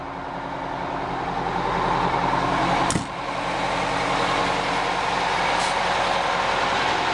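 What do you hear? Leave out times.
Oshkosh M977 HEMTT's Detroit Diesel 8V92 two-stroke V8 diesel idling steadily.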